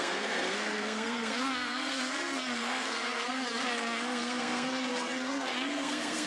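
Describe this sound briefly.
Several 1600-class autocross buggies racing flat out on a dirt track, their engines revving continuously, pitch rising and falling as they accelerate and lift through the corners.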